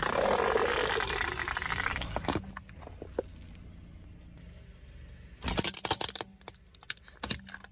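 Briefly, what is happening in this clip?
A car tyre rolling slowly over objects on asphalt and crushing them.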